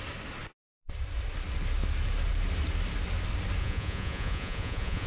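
Lamb brains, onions and oil sizzling in a clay tagine, a steady hiss. The sound cuts out briefly about half a second in, comes back louder and then slowly fades.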